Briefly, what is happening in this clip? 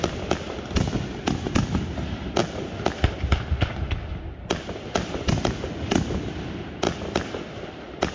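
Aerial firework shells bursting in rapid volleys.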